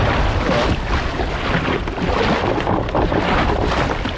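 Wind buffeting the microphone over the wash of a choppy sea around a small boat.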